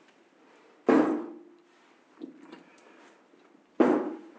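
Two heavy clunks about three seconds apart, the first with a brief ring: the TU-8200R's output transformers being set down on the amplifier's metal chassis, with faint handling noise between them.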